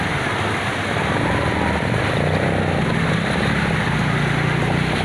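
Floodwater rushing and splashing as it flows fast over a street, with a motorcycle engine running underneath as a low, steady hum.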